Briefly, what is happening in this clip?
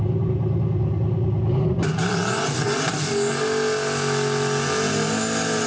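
Turbocharged 363 stroker V8 in a Fox-body Mustang revving up and down through a burnout.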